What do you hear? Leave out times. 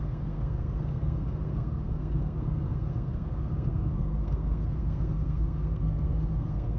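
Steady low rumble of a car driving at road speed, heard from inside the cabin: tyre and engine noise.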